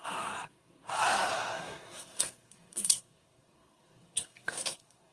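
A woman yawning: a short breath, then a longer, louder breathy yawn, followed by a few lip smacks and mouth clicks as she closes her mouth.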